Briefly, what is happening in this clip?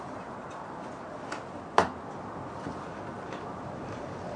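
A few sharp ticks and snaps over a faint steady hiss.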